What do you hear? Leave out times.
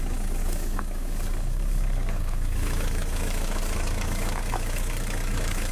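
A vehicle engine running, heard from inside the cabin as a steady low rumble.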